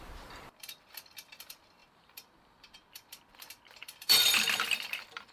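Small metal clicks from steel hooks and chain taking up load. About four seconds in, a loud sudden snap as the epoxy-coated 3D-printed PLA tensile specimen breaks, with a brief clatter of the hardware.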